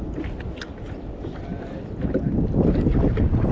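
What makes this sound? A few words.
wind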